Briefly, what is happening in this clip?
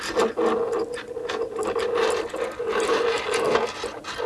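Hands handling a small plastic Wi-Fi antenna base and threading its cables through it: irregular rubbing, scraping and small plastic clicks, over a steady low hum.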